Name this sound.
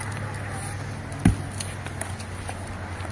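chopping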